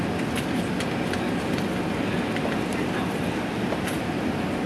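Steady cabin noise inside an Airbus A380 on approach to land: a low, even rumble of airflow and engines, with a few faint clicks.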